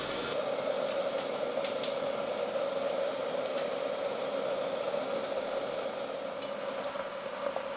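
A pot of braising liquid simmering on the burner, a steady bubbling hiss, with a few faint light clicks.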